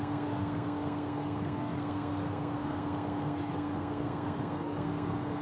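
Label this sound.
insects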